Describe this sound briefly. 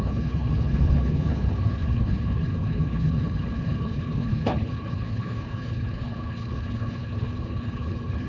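Metal lathe running with a steady hum of several fixed tones, with occasional sharp metal clicks and clinks.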